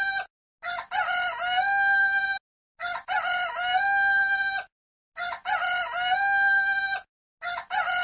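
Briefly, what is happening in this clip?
A rooster's cock-a-doodle-doo crow looped as a phone ringtone.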